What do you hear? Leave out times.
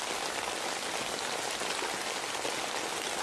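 Steady rain falling, an even hiss of drops with now and then a single sharper drop standing out.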